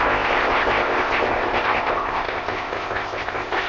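Swimmers splashing hard through the water in a race, a dense spatter of splashes mixed with crowd noise.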